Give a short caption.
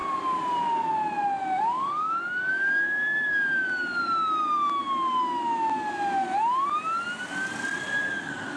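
Fire truck sirens. The first falls in pitch.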